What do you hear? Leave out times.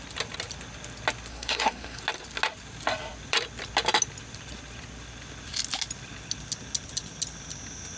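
Small hard objects, such as camp cookware and utensils, clinking and tapping irregularly as they are handled, some strikes ringing briefly.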